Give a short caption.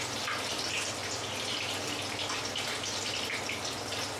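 Hot oil in a frying pan sizzling and crackling as spoonfuls of batter are dropped in to fry.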